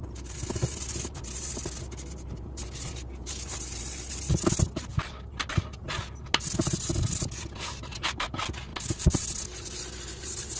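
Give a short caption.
Hands in thin plastic gloves rubbing over an ash-and-walnut wooden board, oil being worked into the wood by hand, with crinkling of the plastic gloves. Irregular short scuffs and scrapes over a faint low steady hum.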